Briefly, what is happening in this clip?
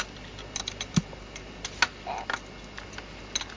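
Irregular sharp metallic clicks and taps of a wrench on the rear axle nut of a child's bicycle as a training wheel is taken off.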